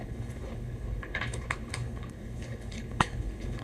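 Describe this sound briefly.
Small dog crunching dry kibble from a metal bowl.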